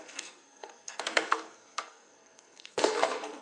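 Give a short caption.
Hard plastic knocks, clicks and rubbing from handling a Tamiya TGX 1/8 nitro RC car: it is set down onto a cup stand and its body shell is unclipped and lifted off the chassis.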